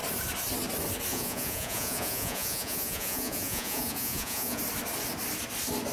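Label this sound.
sanding block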